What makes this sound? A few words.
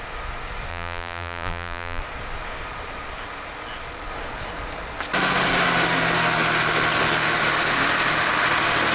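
bulldozer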